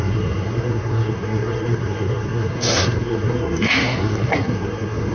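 A mother cat and her kittens: two short, sudden breathy sounds about two and a half and three and a half seconds in, then a brief meow near the end, over a steady low hum.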